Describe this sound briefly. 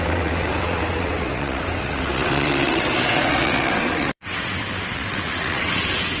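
Road traffic with coach buses driving past, a low steady engine rumble under tyre and road noise.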